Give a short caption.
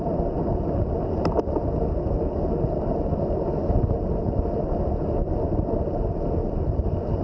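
Steady rush of wind buffeting the microphone, with tyre and road noise, from a camera carried on a bicycle riding at race speed.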